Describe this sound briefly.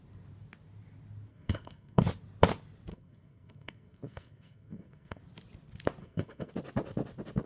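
Latex coating being scraped off a lottery scratch-off ticket in quick, rapid strokes.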